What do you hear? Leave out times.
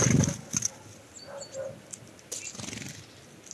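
Mostly near silence with faint scattered taps of small birds pecking at seed on a wooden tray feeder.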